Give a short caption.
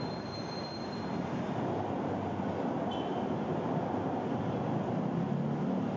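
Steady rolling rumble of a moving vehicle.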